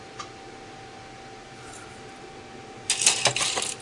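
Plastic model-kit sprues clattering and crackling for under a second near the end as they are set down on the pile of parts; before that, near silence with a faint steady hum.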